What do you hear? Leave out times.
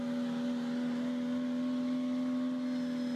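Jeep Wrangler YJ engine held at steady high revs as the Jeep is stuck in a mud bog.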